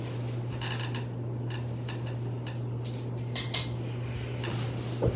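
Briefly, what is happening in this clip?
Quorum Capri ceiling fan running with a steady low hum while its pull chain is handled: light metallic rattles of the bead chain.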